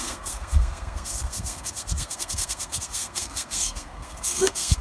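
Hand-scrubbing bare metal parts of a Chevy 14-bolt differential clean: quick, repeated back-and-forth rubbing strokes, with a light knock near the end.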